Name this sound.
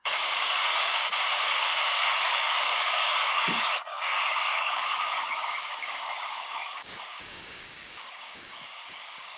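field recording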